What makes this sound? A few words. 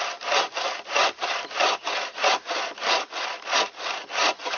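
bow saw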